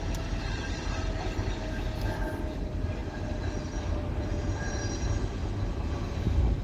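Passing VIA Rail passenger train led by an F40PH diesel locomotive: a steady low rumble with engine tones that slowly fall in pitch. The sound cuts off suddenly near the end.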